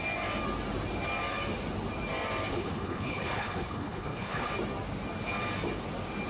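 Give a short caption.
Kolbus KM 410.B perfect binding line running.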